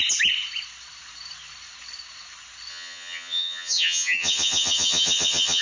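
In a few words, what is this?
bird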